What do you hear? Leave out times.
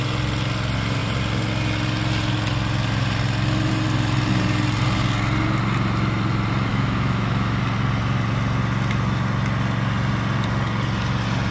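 Engine of a remote-controlled Spyder slope mulcher running steadily at working speed as the machine mulches tall grass on an embankment.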